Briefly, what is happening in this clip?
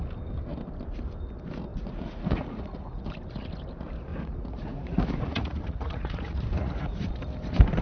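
Low wind rumble on the camera microphone.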